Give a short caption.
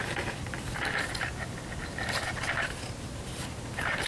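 Cardstock being handled and pressed together: faint scattered rustles and taps of paper.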